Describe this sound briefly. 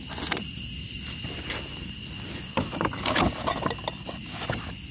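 Rustling and scattered clicks and knocks in dry leaf litter.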